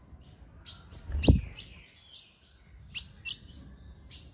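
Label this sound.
ultramarine grosbeak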